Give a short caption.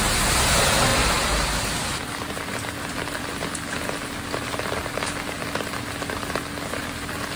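Rain falling onto glazed earthenware crocks and into a puddle, with single drops striking distinctly through a steady hiss.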